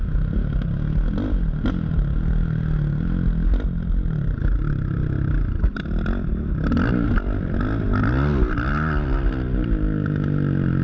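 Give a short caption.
Race ATV engine revving up and down as the quad is ridden hard over a dirt trail.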